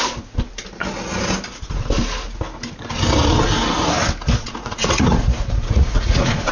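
Packing tape on a cardboard box being slit and the box flaps pulled open: scraping and rustling of cardboard and crumpled kraft packing paper, with a few sharp knocks in the second half.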